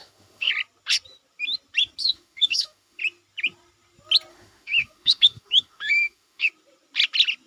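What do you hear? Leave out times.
Caged lesser green leafbird (cucak ijo mini) singing a fast, unbroken stream of short, high chirps and quick whistled notes.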